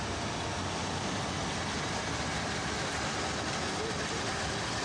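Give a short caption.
A large sedan's engine running at idle as it pulls up and stops.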